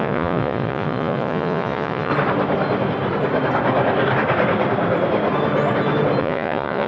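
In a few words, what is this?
steam locomotive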